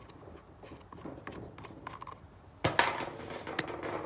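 Parts of a cordless pole saw being handled and fitted together during assembly: scattered clicks and knocks, with a louder clatter about three seconds in.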